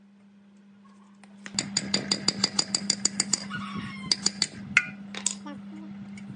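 Rapid light hammer taps on the steel shaft hub of a tape cutting machine: a quick run of sharp, ringing metallic clicks about eight a second starting about two seconds in, then a few scattered taps, one louder near the end.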